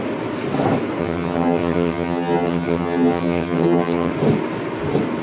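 Large tailor's scissors cutting through fabric in a steady run of snips, about nine cuts at roughly one every three-quarters of a second.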